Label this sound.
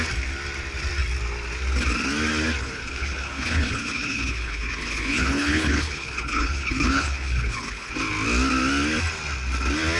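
motorcycle engine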